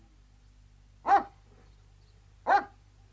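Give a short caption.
Three Alsatian (German shepherd) guard dogs barking.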